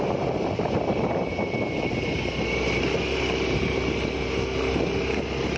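Motorcycle running steadily while ridden along a rough dirt track, with wind buffeting the microphone.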